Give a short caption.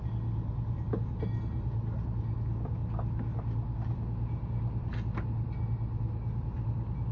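Fishing boat's engine running with a steady low drone, with a few faint ticks and knocks from handling the rod.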